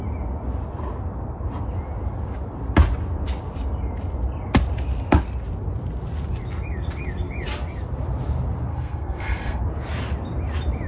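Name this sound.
knock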